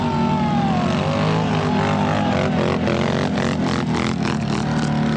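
Quad bike engine revving hard under load as it climbs a steep grassy slope with its wheels spinning. A rapid run of sharp knocks comes between about two and four and a half seconds in.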